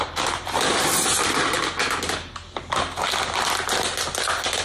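Plastic candy-bag packaging crinkling and rustling in the hands, with a short lull about halfway through.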